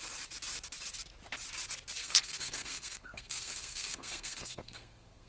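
Aerosol can of etch primer spraying in several short hisses, stopping about four and a half seconds in.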